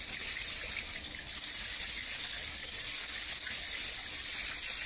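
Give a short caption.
Steady rushing and splashing of water.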